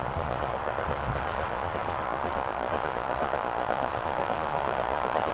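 Distant exhaust beat of BR Standard 'Britannia' Pacific 70013 Oliver Cromwell, working hard as it climbs the steep Beattock incline, heard over the steady roar of motorway traffic.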